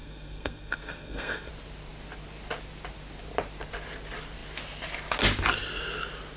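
Scattered light clicks and taps of a hobby knife blade cutting photo-etched brass parts free from the fret on a cutting mat. One much louder sharp click about five and a half seconds in, with a brief ring after it.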